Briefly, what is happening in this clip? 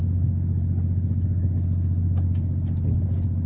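Steady low hum of a fishing boat's engine running.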